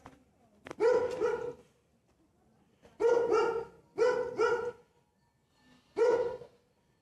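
A dog barking in four short bouts, most of them two quick barks together, with pauses between them.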